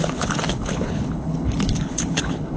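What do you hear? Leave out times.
Husky puppy biting and chewing at the mud and grass, with crisp crunches.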